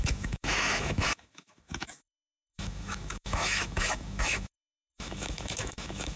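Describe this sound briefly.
Close-up scratching and rubbing of makeup being put on a drawn paper face: a pencil stroking the paper and fingers and a sponge rubbing over it. The takes are spliced short, with sharp clicks now and then and a few sudden silent gaps.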